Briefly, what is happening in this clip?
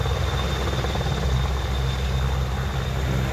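AgustaWestland AW101 Merlin three-engined helicopter hovering low and descending to land, loud and steady: deep rotor beat with a steady high turbine whine over it.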